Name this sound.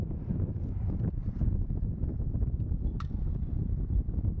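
shotgun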